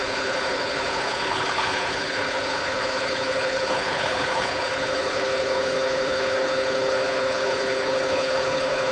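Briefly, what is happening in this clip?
Bridgeport vertical milling machine running, its spindle turning a center-cutting end mill as it is plunged into an aluminum mold block: a steady machine hum with a held whine, shifting slightly in pitch now and then.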